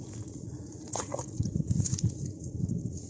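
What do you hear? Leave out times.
Wet, squelching mud underfoot and under hand as a person shifts and steps through soft tidal mud.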